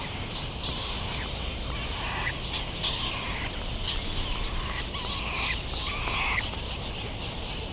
Soundscape ... Sand Island ... Midway Atoll ... bird calls from laysan albatross ... bonin petrels ... white terns ... black noddy ... wind thru iron wood trees ... darkness has fallen and bonin petrels arrive in their thousands ... open lavalier mics on mini tripod ...